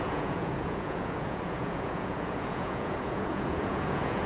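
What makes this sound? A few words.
ocean surf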